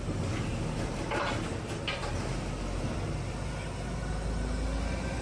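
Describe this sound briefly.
Refuse truck's diesel engine running with a steady low rumble.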